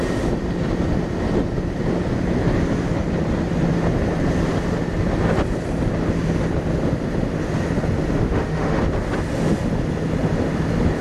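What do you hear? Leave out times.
Motorcycle cruising at highway speed: a steady engine drone under heavy wind rush over the microphone.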